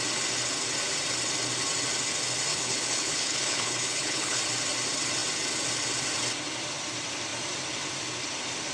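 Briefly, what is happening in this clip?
Metal lathe running with an 8.5 mm twist drill spinning in its spindle: a steady motor and gear hum.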